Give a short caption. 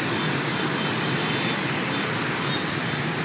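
Dense motor-scooter and motorbike traffic, with some cars, streaming through a busy intersection.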